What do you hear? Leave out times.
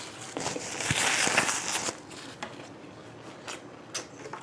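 Close-miked eating: chewing and biting grilled meat skewers, with many sharp clicks and taps scattered throughout.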